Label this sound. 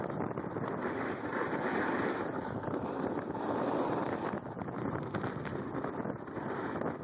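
wind noise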